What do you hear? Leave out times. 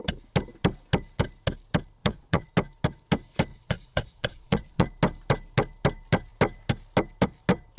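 Wooden pestle pounding dry grains in a mortar.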